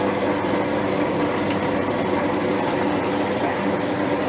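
Motor-driven spin extractor running steadily with a humming drone, spinning the water out of boiled ramie (gai) leaves.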